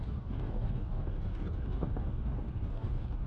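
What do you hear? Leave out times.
Steady wind rushing and buffeting on the microphone of a camera rigged on a flying canopy's lines, loud and heaviest in the low end.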